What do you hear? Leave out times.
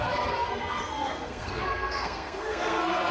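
Basketball dribbled on a hardwood gym floor during play, with players' and spectators' voices echoing in the large hall.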